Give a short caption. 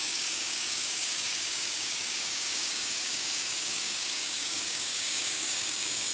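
Steam hissing out of a Goley Plus stainless-steel vertical autoclave's release valve as the chamber is vented.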